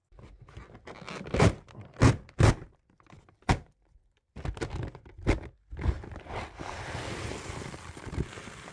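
A 10 kg sack of pigeon feed being opened and handled: several sharp knocks and thuds, then from about seven seconds in a steady rustling of the sack and its contents.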